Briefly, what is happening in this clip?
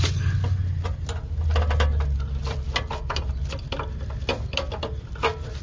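Scattered clicks, scrapes and rustles from handling a Hondata S300 ECU and its wiring-harness connector while it is plugged in, over a low rumble.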